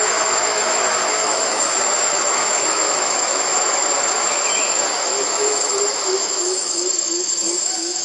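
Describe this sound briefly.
Steady, high-pitched chorus of forest insects, an unbroken buzzing trill.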